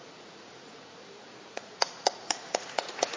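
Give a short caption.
Low room hiss.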